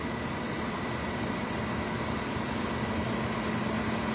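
An engine idling steadily, with a constant low hum and a fainter, higher steady whine over it.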